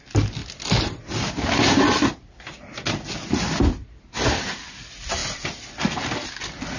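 Packaging rustling and crinkling in irregular bursts as kitchen utensils are handled and unwrapped, with one sharp click about three and a half seconds in.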